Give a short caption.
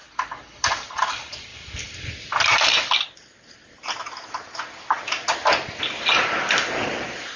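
Light clicks, taps and scrapes of hands handling a dismantled garage door opener's plastic control-board housing and metal base plate.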